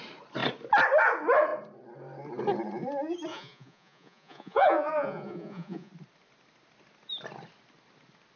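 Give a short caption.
A pet dog barking in short loud bursts.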